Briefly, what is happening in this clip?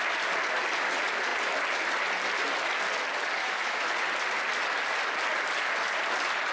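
Audience applauding steadily, a dense, even clapping from a large crowd.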